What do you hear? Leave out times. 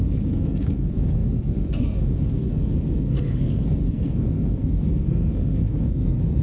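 Steady low rumble of a jet airliner's engines and rushing air heard inside the passenger cabin while the plane climbs after takeoff.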